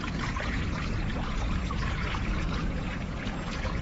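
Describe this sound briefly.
Small waves lapping and trickling at the edge of a shallow sandy shore, with scattered small splashes and wind rumbling on the microphone.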